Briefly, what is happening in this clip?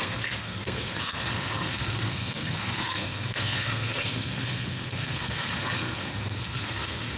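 Eggs frying with a steady sizzle on onions, tomatoes and green peppers in a metal pan.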